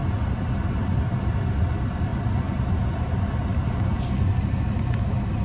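Steady low rumble of a car heard from inside the cabin, the engine and road noise of the running car.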